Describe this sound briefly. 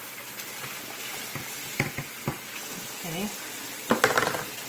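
Kitchen faucet running water into a plastic bowl held over a bamboo sticky-rice steaming basket, washing the last rice grains out, with light knocks and scrapes of the bowl.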